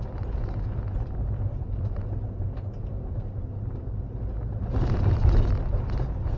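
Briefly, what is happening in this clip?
Camping-car driving on a village street, heard from inside the cab: a steady low engine and road rumble, with three louder surges of rattling noise spread through.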